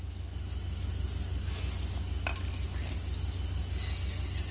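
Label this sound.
aerosol spray can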